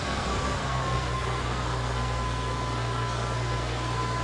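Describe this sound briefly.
Oliver 1650 tractor engine starting.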